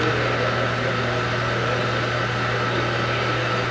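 Monarch 36NN heavy-pattern engine lathe running under power, its 25 HP main drive motor and geared headstock giving a steady low hum.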